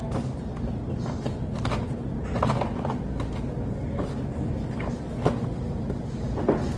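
Steady low room hum with a few scattered soft clicks and taps. The sharpest comes about five and a half seconds in and another near the end.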